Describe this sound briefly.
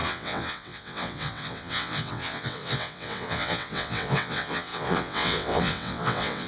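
Scottish terriers' claws clicking quickly and irregularly on a hardwood floor as the dogs trot along.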